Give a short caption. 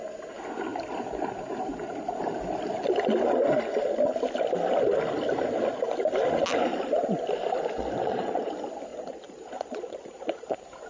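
Muffled sloshing and gurgling of water picked up by a camera underwater, coming in irregular surges.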